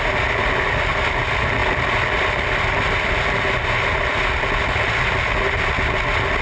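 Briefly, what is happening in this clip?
Motorcycle engine running at a steady highway cruise, with wind rushing over the bike-mounted camera's microphone. The sound holds steady with no change in engine speed.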